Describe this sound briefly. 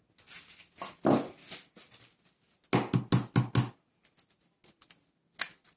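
Scattered knocks and taps from handling a stainless steel mixing bowl and kitchen utensils.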